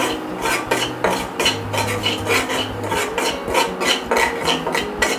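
A flat metal spatula scraping and stirring a butter-and-flour mixture around an aluminium wok (karahi), in quick repeated scrapes about three a second.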